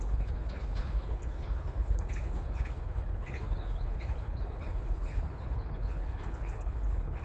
Safe in this enclave, the weight and wash of movement presses in. Resting above this mass, the passing clatter of a wheelbarrow, the chatter of magpies and the encircling rustle of wildlife growing familiar with my presence.